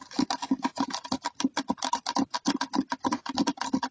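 Fingertips and nails tapping rapidly on plastic skincare packaging, about ten quick taps a second, in an even run.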